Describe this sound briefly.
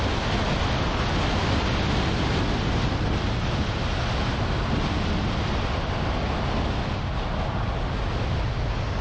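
Steady rumble of wind and road noise from a car driving at speed, with wind buffeting the microphone.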